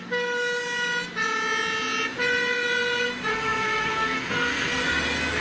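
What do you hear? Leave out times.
Mercedes-Benz aerial ladder fire truck's diesel engine running loud as it pulls out.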